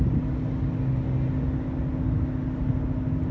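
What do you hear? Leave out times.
Boat engine running at a steady drone: a constant hum over a low rumble.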